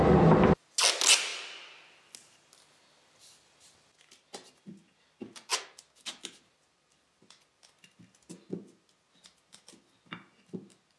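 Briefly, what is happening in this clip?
Small cut wooden blocks being set down and pushed into place on a board by hand.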